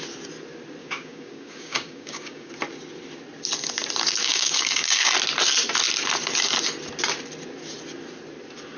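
Crinkly wrapper of a Topps Gypsy Queen baseball card pack being torn open and crumpled, loud for about three seconds starting a little under three and a half seconds in. Light clicks of cards being handled before and after.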